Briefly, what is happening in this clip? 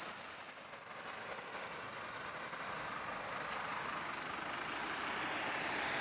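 Street traffic.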